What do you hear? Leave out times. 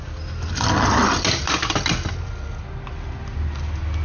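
Small die-cast toy cars shoved by a plastic monster-truck toy and rolling across a corrugated plastic board: three rising rushes of rolling noise, each ending in a few sharp plastic-and-metal clacks.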